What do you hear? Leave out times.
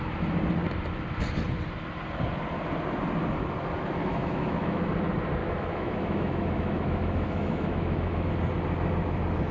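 John Deere 710D backhoe's diesel engine running steadily.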